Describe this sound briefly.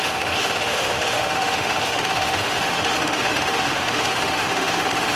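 Film projector running steadily: a constant mechanical whirr and clatter with a steady hum.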